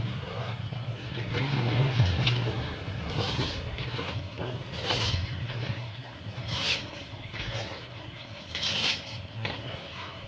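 Handfuls of soaked rice tipped from a bowl of water into a pot of bubbling broth, giving about four short wet splashes roughly two seconds apart over a steady low hum.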